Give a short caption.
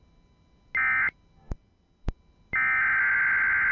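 Emergency Alert System SAME data tones.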